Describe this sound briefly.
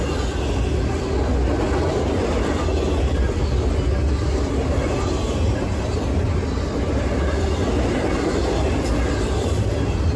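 Double-stack container freight train passing, a steady, even noise of the cars and their wheels running on the track.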